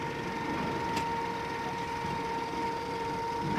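Small motorboat's engine idling, a steady whine with a faint click about a second in.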